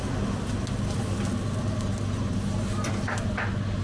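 Flat metal kebab skewers clinking against the charcoal grill as they are turned, once about a second in and a few times near the end, over a steady low mechanical drone.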